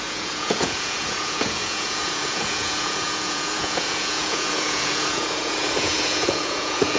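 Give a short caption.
Vacuum cleaner running steadily with a constant hum under an even hiss, gradually getting louder.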